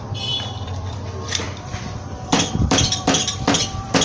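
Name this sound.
metal clinks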